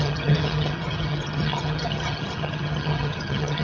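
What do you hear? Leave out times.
Reef aquarium water gurgling and bubbling steadily, with many small pops and splashes, over a faint low hum.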